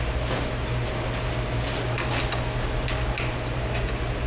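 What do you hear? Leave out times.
Scattered light clicks and a few short scrapes of hands handling the metal blade and guard of a cheese slicer, over a steady low hum.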